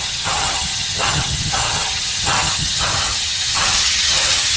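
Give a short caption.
Steam locomotive hissing loud and steady: a small 0-6-0 steam switcher, Ohio Power & Light No. 3, letting off steam while standing.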